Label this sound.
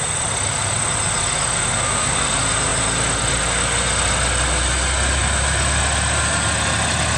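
train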